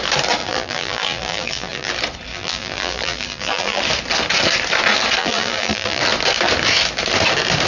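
260 latex twisting balloons rubbing and creaking against each other and the hands as they are twisted and tied together: a rapid, irregular run of crinkles and creaks, busier in the second half.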